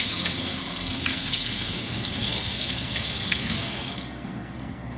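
Hot water running from a tap into a stainless steel sink, a steady splashing flow that shuts off about four seconds in.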